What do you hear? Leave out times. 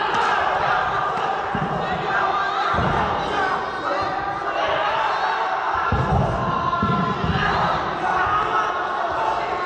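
Nanquan duilian fighters stamping, striking and landing hard on the wushu competition carpet: irregular heavy thuds, some in quick runs, with occasional sharp fighting shouts. All of it sits over the steady noise of a crowd in a large hall.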